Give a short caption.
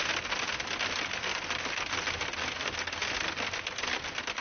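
Steady rain falling on a truck's roof, heard from inside: a dense, even patter of drops, with a couple of heavier knocks.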